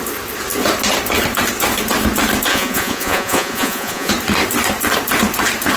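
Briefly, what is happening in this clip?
Tarot deck being shuffled by hand: a long run of quick, irregular card clicks and flutters.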